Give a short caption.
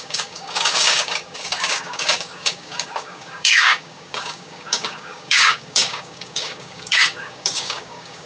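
A long-handled metal spoon stirring a thick chicken, carrot and potato stew in an aluminium wok, scraping and clinking against the pan in irregular strokes.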